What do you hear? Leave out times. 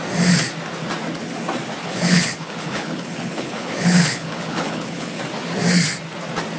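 Heidelberg KSBA cylinder letterpress running.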